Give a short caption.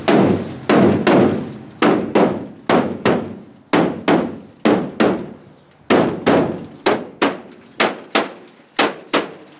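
Rubber mallet hammering a bed rail down onto a Ford F-250 pickup's bed side through a rag.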